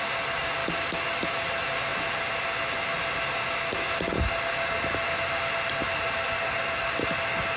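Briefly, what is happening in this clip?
Supermicro SYS-E300-9D server's cooling fans running at high speed just after power-on, a steady rushing hiss with a constant whine in it.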